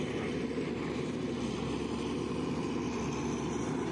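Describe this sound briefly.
Diesel engine of heavy earthmoving machinery running steadily.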